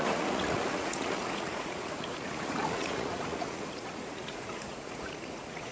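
Shallow water gently washing and lapping at rocks, a soft steady wash with faint scattered ticks and trickles, easing off slightly toward the end.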